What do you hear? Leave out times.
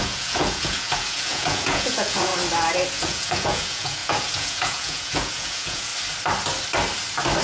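Chopped cherry tomatoes and diced guanciale sizzling in a frying pan, with a wooden spoon stirring and knocking against the pan in sharp clicks.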